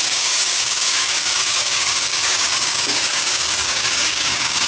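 Raw, spice-coated chicken pieces sizzling steadily in hot olive oil in a skillet as they are stirred around.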